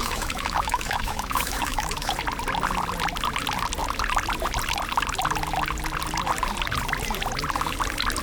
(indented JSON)
{
  "title": "chōzubachi, Ryoanji, Kyoto - bamboo tube, flux",
  "date": "2014-11-06 13:46:00",
  "latitude": "35.03",
  "longitude": "135.72",
  "altitude": "98",
  "timezone": "Asia/Tokyo"
}